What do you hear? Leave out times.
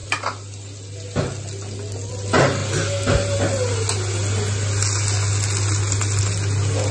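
Freshly cooked waffles sizzling with a steady soft hiss in an opened electric waffle maker, after a few clicks from its lid being lifted.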